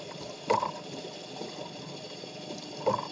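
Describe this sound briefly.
Underwater ambience picked up through a camera's waterproof housing on the sea bottom: a faint steady hiss with scattered small clicks and taps, and a few sharper ticks.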